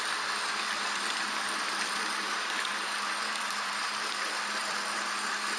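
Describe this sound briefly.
H0-scale model locomotive running along the track, heard from on board: a steady mechanical hum with a constant low tone from its motor, gearing and wheels on the rails.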